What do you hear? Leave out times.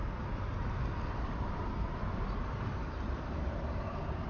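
Steady low rumble of motor-vehicle noise, with a faint steady hum over it.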